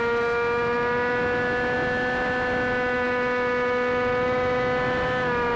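Dynam Hawk Sky model plane's electric motor and propeller whining steadily, heard up close from on board, with some wind rush underneath. The pitch dips slightly about five seconds in.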